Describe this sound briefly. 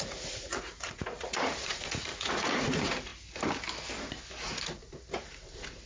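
Handling noise from the plastic parts of a Kenmore Progressive upright vacuum.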